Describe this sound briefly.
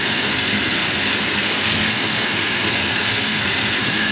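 Steady room noise, an even background hiss like a running fan.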